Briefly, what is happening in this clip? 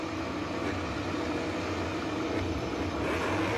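Several MotoGP racing motorcycles revving their engines and pulling away.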